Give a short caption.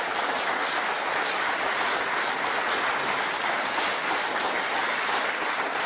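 Audience applauding.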